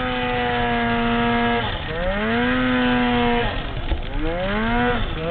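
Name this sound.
snowmobile engine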